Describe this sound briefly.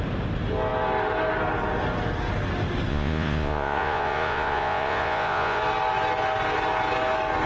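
Norfolk Southern diesel freight locomotive's air horn sounding a chord in the grade-crossing pattern.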